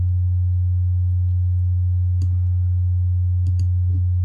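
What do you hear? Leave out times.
Steady low hum, with a few faint scattered clicks from a computer mouse.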